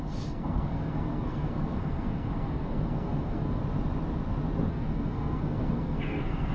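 Steady road and engine noise heard from inside a moving car's cabin at highway speed, a low, even rumble.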